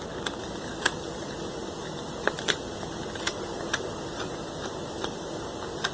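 A cat chewing raw Cornish hen feet: about ten faint, irregular crunches and clicks of small bones over a steady hiss.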